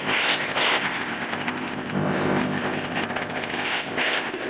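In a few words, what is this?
vehicle engine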